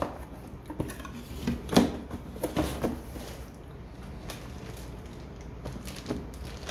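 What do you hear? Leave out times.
Cardboard box inserts and plastic packaging being handled by hand.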